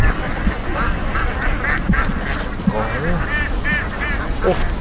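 A chorus of many short, nasal animal calls repeating and overlapping from animals in the flooded field, with a brief low rumble at the very start.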